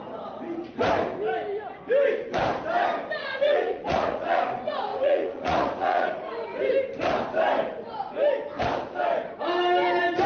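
Crowd of mourners doing matam: unison chest-beating strikes land about every second and a half, six in all, with loud group chanting of the noha between them.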